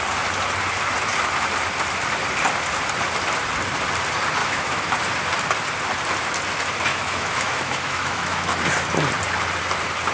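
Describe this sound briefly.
Steady rain falling during a thunderstorm.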